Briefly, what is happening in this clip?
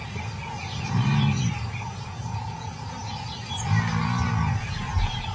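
African buffalo lowing.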